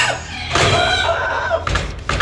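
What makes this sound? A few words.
waterhen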